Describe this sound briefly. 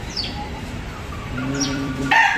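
Gamecocks crowing.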